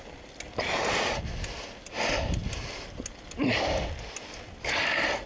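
Heavy, laboured breathing of a cyclist out of breath from pedalling uphill: about five loud breaths, roughly one every second and a quarter.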